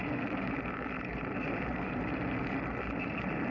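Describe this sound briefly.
Steady road-travel noise from a camera mounted on a vehicle descending a mountain road, with a constant hum in it. It stays at the same level while the vehicle slows and speeds up.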